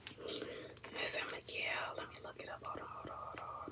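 A woman whispering and muttering under her breath while trying to recall a name, with hissy sibilants and small mouth clicks, the loudest hiss about a second in. A faint steady tone runs through the last second or so.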